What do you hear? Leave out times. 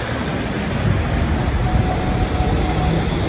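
City street traffic with cars and trams passing, a steady rumble throughout.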